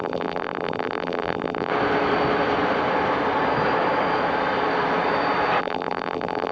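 Diesel freight locomotives led by a Conrail unit rolling slowly past with their engines running and wheels on the rails, a steady continuous noise. A thin high tone comes in about halfway through.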